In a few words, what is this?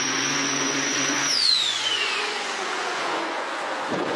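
semi truck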